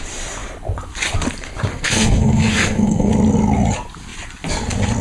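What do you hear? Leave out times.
A dog growling: short breathy bursts.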